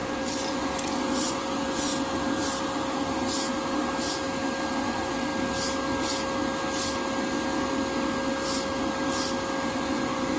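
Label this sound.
spray can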